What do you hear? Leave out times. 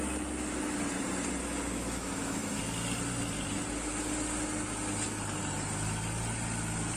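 Diesel engine of a light dump truck loaded with soil, running as it moves over the dirt, with a steady hum and engine notes that shift up and down.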